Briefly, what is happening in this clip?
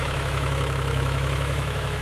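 Tractor diesel engine idling steadily, a recorded engine sound laid over toy tractor footage.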